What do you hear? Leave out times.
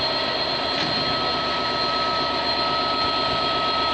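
Class 66 diesel locomotive's two-stroke V12 engine running at idle.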